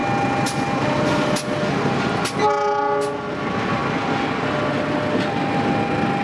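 Diesel-electric locomotive passing with its train, sounding one short horn blast about two and a half seconds in over the rumble and clatter of the wheels. Behind it the level crossing's warning alarm keeps repeating a two-tone ding-dong signal.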